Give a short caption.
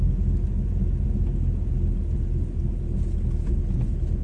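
Steady engine and running rumble heard from inside a vehicle's cab as it drives across wet sand flats.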